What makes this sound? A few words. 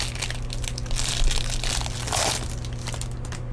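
card wrapper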